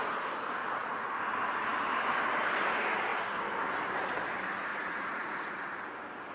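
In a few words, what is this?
vehicle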